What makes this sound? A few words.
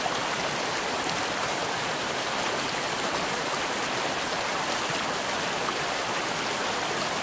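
stream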